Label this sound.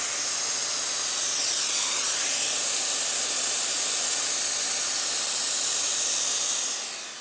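shop vacuum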